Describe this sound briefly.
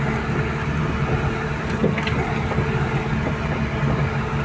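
Car engine running steadily, heard from inside the cabin while driving slowly over a rough, wet dirt track, with a few short knocks as the car goes over bumps.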